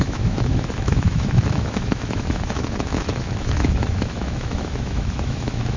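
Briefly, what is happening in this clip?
Heavy rain falling steadily on an umbrella held overhead: a dense mix of single drop hits over a steady rush of rain.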